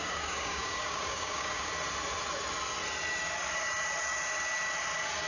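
Forge blower forcing air through a PVC pipe into a wood and charcoal fire, heating a knife blade for hardening: a loud, steady rush of air and fire with a thin, steady high tone over it.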